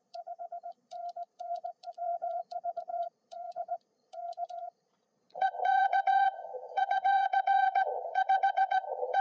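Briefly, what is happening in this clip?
Morse code (CW) tones from a portable amateur radio transceiver: two signals at slightly different pitches take turns, as in a contact exchange.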